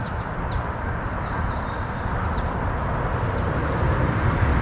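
Steady outdoor background noise, heaviest in the low end, with a few faint bird chirps in the first couple of seconds.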